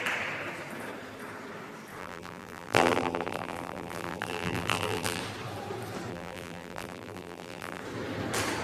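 Table tennis rally: a celluloid ball clicks off bats and the table again and again. About a third of the way in comes one much louder, sharp hit that echoes around the hall.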